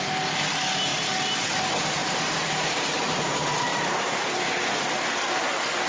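Diesel-hauled passenger train passing close by at speed: a steady rush of wheel and rail noise. A thin steady tone runs underneath, and a high wheel squeal comes in near the end.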